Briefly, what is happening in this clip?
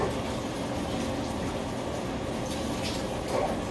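A steady low hum runs throughout.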